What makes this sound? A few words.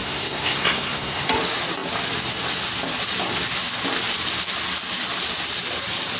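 frying food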